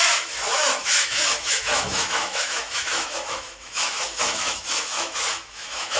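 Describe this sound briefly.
Scrub brush scrubbing the metal mesh filter of a kitchen range hood in quick back-and-forth strokes, bristles rasping on the wire mesh through the cleaning foam. The scrubbing comes in bouts with short pauses.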